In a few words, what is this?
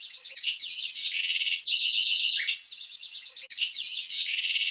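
songbird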